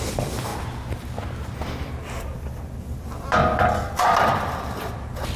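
Two metal clanks with a short ringing after each, about three and a half seconds in and half a second later, as metal parts of the frame knock together. Before them there is only faint room noise.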